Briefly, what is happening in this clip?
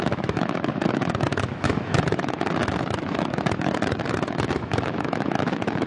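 Fireworks display: a dense, continuous barrage of bangs and crackles in rapid succession, with no pause.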